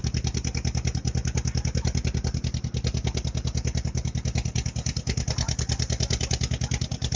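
Motorboat engine running steadily under way, a rapid, perfectly even thudding beat.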